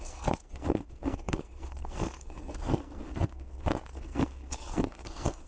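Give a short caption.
Close-up crunching of a waffle-moulded block of frozen coloured ice being bitten and chewed, with many quick, irregular crunches one after another.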